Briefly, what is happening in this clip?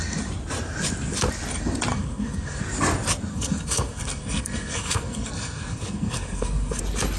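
Hoof trimming tools cutting through a donkey's thick, overgrown hoof horn.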